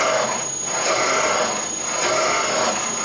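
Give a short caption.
Seat cutter on a Sunnen VGS-20 seat and guide machine cutting an exhaust valve seat in a Toyota G16E cylinder head. The metal-on-metal cutting squeals in repeated surges as the cutter is fed in and eased off, with a steady high whistle underneath.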